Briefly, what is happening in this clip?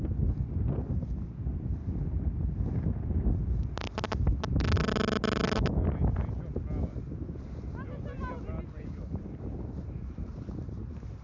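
Wind buffeting the camera's microphone as a steady low rumble.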